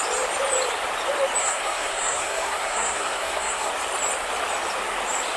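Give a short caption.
Steady rushing of a river in flood.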